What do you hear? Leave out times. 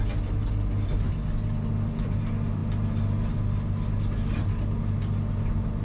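Diesel engine of a Case C-series motor grader running steadily at working speed, with a few faint clicks and knocks over it.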